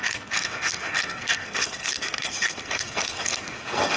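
Scales being scraped off a whole fresh fish in quick repeated rasping strokes, about three a second. The scales come off hard because the fish is freshly caught.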